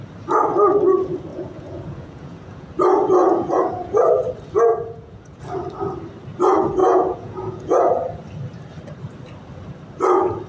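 Dogs barking in a shelter kennel: about ten short barks in irregular bouts of one to three, with pauses of a second or two between them.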